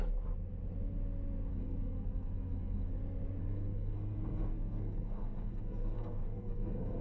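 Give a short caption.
Wheeled JCB Teleskid skid steer's diesel engine and hydraulics running under load while plowing snow, heard inside the cab.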